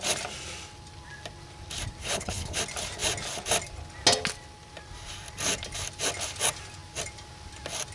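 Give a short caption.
Kershaw Taskmaster folding saw cutting through a green poplar branch in quick back-and-forth strokes.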